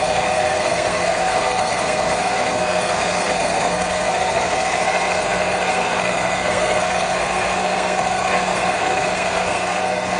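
Small generator engine running with a steady, even hum.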